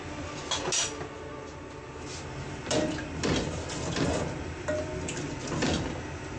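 Wooden spoon stirring watery broth in an aluminium pot, knocking against the pot's side now and then. The loudest knock comes about half a second in.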